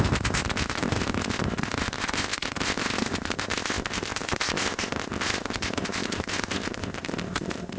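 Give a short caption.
Stock-class off-road race vehicle driving fast over a rough desert dirt track, heard from inside the cab. The engine, tyres and rattling body run together as one loud, steady noise, broken by constant short knocks and jolts.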